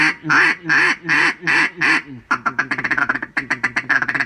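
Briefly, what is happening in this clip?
A Zink duck call blown by mouth.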